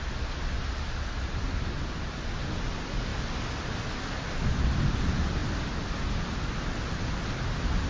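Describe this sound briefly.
Steady heavy rain with thunder rumbling low several times.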